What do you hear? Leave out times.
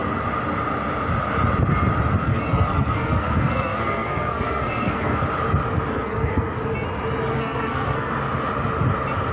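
Steady machinery drone aboard a ship: a constant hum over an uneven low rumble.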